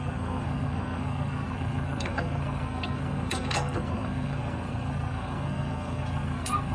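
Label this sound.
tractor engine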